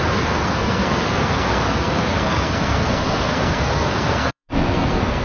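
Steady, loud rush of water. It drops out for a split second about three-quarters of the way through, then carries on.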